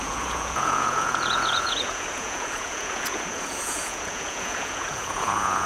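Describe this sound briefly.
Rushing river water, with short animal calls repeated over it several times and a steady high-pitched drone.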